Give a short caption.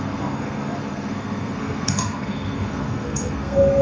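Computer mouse button clicks, about ten single clicks spaced irregularly, over a steady low hum.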